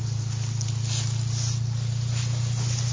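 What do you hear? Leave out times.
Off-road 4x4's engine running steadily at idle.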